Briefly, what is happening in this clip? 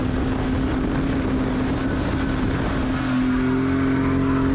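Ford Falcon drift car's engine revving hard and held at high revs while its tyres squeal through a drift.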